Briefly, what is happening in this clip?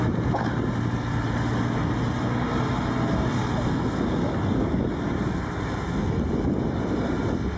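Sherman tank engines running with a steady low drone as the tanks drive past.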